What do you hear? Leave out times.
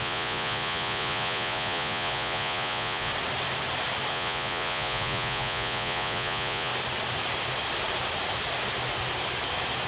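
Steady rush of water pouring over a small stone spillway into the pond.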